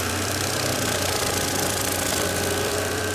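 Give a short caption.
Walk-behind stump grinder's engine running steadily while its cutter wheel grinds into an oak stump, throwing out wood chips: a loud, continuous engine drone under the grinding of the teeth in the wood, swelling and easing a little as the wheel sweeps across the stump.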